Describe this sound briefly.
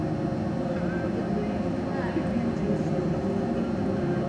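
Indistinct murmur of voices with a steady hum beneath it, in a large indoor arena.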